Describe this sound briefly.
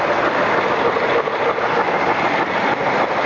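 Model train running on the club layout with steady running noise.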